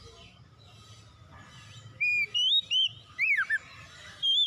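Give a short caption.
Oriental magpie-robin (kacer) singing.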